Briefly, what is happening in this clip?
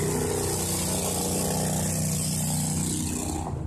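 Argo MAX 6x6 amphibious UTV's engine running as the vehicle drives past at close range.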